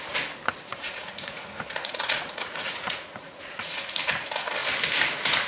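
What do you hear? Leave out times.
Thin Bible pages being leafed through by hand: a run of crisp papery rustles and small flicks.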